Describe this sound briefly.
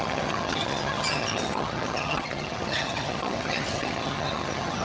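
Tennis balls struck by racquets and bouncing on a hard court during a baseline rally.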